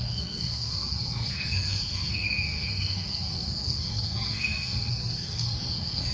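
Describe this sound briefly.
Steady, high-pitched drone of insects, with a few short bird chirps scattered through it.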